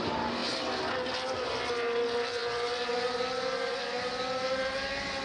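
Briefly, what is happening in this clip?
Ferrari 126 C2 Formula 1 cars' 1.5-litre turbocharged V6 engines running at race speed, the engine note falling and rising in pitch as they brake and accelerate.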